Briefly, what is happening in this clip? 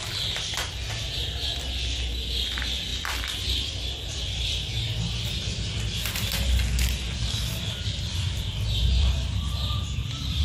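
Scattered soft crackles and clicks of foil bubble insulation as newborn kittens shift and squirm on it, over a steady low rumble.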